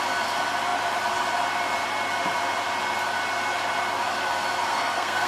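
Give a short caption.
Goblin Solo 302A cylinder vacuum cleaner running steadily: a rush of air through the bare hose end with a thin motor whine over it, as the hose is worked over carpet.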